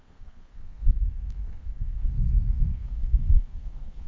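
Wind buffeting the microphone: a low, uneven rumble that starts about a second in and comes and goes.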